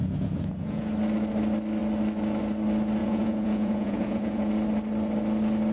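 V12 engine of a Ferrari 365 GTB/4 Daytona race car running at a steady, held engine speed, one even tone from about half a second in. Before that, a rougher, less even engine sound.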